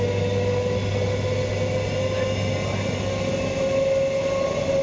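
Queensland Rail EMU electric train heard from inside the car while running: a steady rumble of wheels and running gear under a motor whine that rises slowly in pitch as the train gathers speed.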